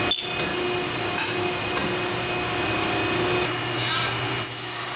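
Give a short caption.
Busbar punching and cutting machine running with a steady hum.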